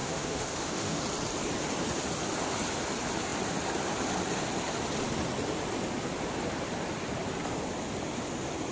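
Fast-flowing river rapids: water rushing over and between rocks, a steady, even noise with no let-up.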